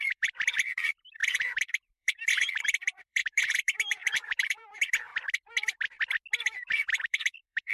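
Common quail calling in a fast, dense run of sharp repeated notes, with two short breaks early on. This is a recorded quail call played as a hunting lure to draw in migrating quail.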